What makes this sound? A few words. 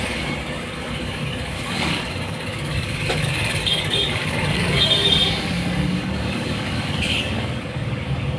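background noise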